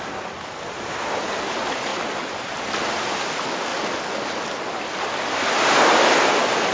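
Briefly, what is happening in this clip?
Ocean surf: waves breaking and washing up the beach.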